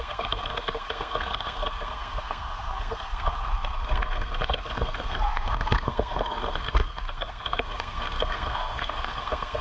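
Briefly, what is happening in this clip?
Waterfall spray pouring onto a camera held in the falls: a dense, loud rush of falling water with drops striking the camera.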